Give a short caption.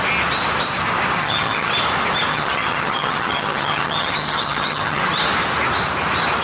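Birds chirping in many short, quick calls throughout, over a steady hiss.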